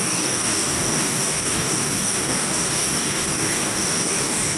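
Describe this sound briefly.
Steady chorus of insects making a continuous high-pitched drone over the even rush of small rapids, with faint short chirps now and then.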